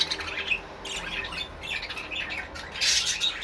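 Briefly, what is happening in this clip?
Budgerigars chattering and squawking.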